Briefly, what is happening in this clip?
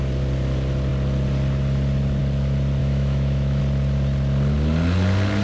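Water-cooled Viking aircraft engine turning a Warp Drive propeller, running steadily at low rpm.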